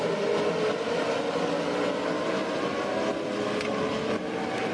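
A pack of Legends race cars running on a dirt oval, their Yamaha four-cylinder motorcycle engines at high revs blending into one continuous, overlapping engine drone with shifting pitches.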